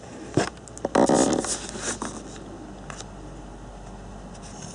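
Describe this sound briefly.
Close handling noises.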